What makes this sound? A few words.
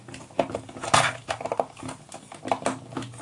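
plastic parts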